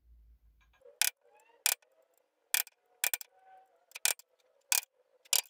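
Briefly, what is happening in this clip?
Hammer tapping a centre punch into a steel plate to mark hole positions before drilling. There are two short bunches of heavier knocks.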